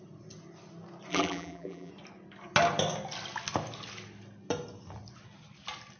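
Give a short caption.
Soaked split urad dal being rubbed and swished by hand in a steel bowl of water, with splashing and light clinks against the bowl.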